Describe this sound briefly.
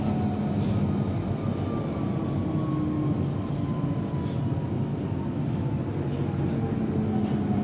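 London Underground Central Line 1992 Stock train heard from inside the carriage as it runs between stations.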